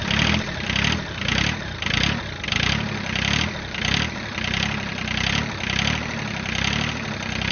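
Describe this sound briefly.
A twin-turbo diesel engine is started.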